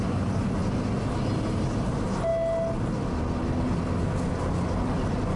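2006 Opel Astra Coupe Bertone Edition's 2-litre engine running steadily at road speed, heard inside the cabin with tyre and road noise. A short beep sounds once, about two and a half seconds in.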